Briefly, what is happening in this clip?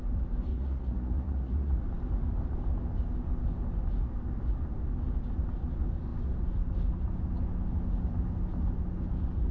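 Car driving: a loud, steady low rumble of road and engine noise, with a faint engine hum that drops away and comes back, and a few faint ticks.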